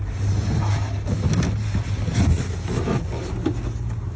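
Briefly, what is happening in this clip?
A styrofoam packing lid being worked loose from a cardboard box and lifted off.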